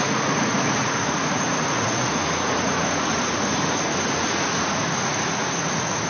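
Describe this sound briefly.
Steady high-pitched drone of insects.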